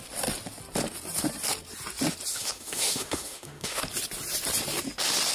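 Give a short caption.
A cardboard parcel being opened by hand: flaps and tape tearing.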